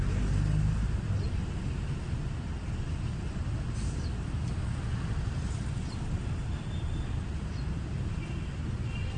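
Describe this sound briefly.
Street traffic: engines of passing road vehicles running steadily.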